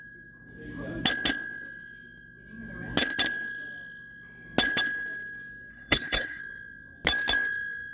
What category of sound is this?
Sound effects > Objects / House appliances